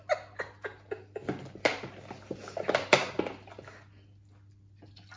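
Plastic soda bottle crinkling and clicking as it is handled and its screw cap twisted open, a run of sharp crackles that are loudest about one and a half and two and a half seconds in and die down near the end.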